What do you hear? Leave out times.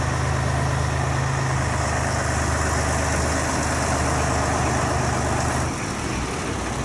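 Diesel engines of fire engines running and moving off.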